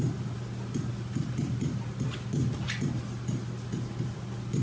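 Pen tapping and scratching on a whiteboard as words are handwritten: irregular short clicks, a few a second, as each stroke and letter is made.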